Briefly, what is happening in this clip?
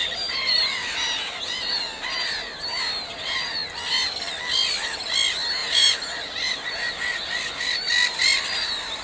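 Mallard ducklings peeping.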